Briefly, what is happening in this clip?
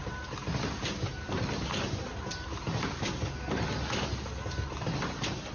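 Automatic rotary cartoning machine running.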